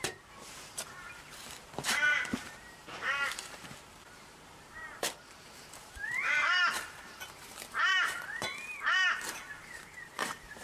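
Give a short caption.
Crows cawing over and over.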